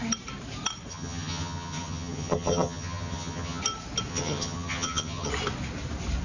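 Metal spoon clinking against a white bowl while scooping and stirring halo-halo shaved-ice dessert: a series of light, irregular clinks with a brief ring.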